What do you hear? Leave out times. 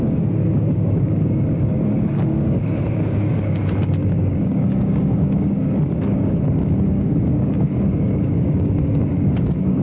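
Yamaha MT-09's inline three-cylinder engine running steadily at highway cruising speed, with wind noise over the camera microphone.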